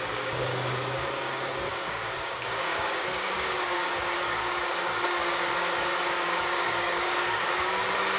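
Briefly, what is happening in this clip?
Electric mixer grinder running steadily, grinding soaked sprouted moong dal and rice with water into a smooth batter.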